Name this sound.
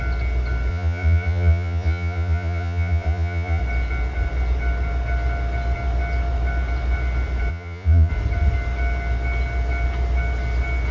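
train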